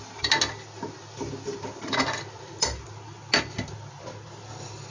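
A spoon scraping and knocking against a frying pan and a plate as roasted fox nuts (makhana) are scooped out of hot ghee. There are a few sharp clinks, about half a second, two, nearly three and three and a half seconds in.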